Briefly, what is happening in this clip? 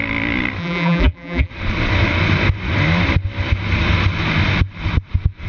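Motocross bike's engine, recorded from on the bike, revving up and falling back again and again while racing around a dirt track.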